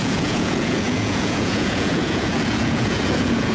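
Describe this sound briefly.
Diesel locomotives of a Norfolk Southern freight train passing close by.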